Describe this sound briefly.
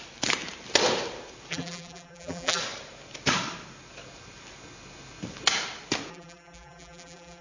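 Sword blade swishing and chopping through an upright cutting target, with cut pieces dropping to the floor. Six quick sharp cuts and impacts come close together.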